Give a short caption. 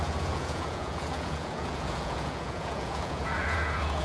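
Steady roar and low rumble inside the cabin of a Boeing 747-8I rolling out on the runway just after landing, heard from a seat over the wing.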